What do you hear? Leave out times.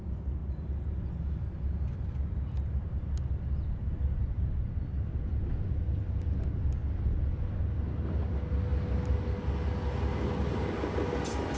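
Four GE P42 diesel locomotives approach with a deep engine rumble that grows louder.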